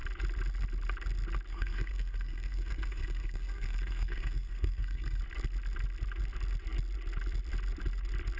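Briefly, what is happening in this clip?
Mountain bike rolling over loose gravel, picked up through a handlebar-mounted GoPro: a heavy low rumble of mount vibration with dense, irregular crunching and rattling from the tyres and bike on the stones.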